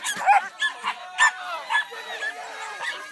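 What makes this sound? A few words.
dog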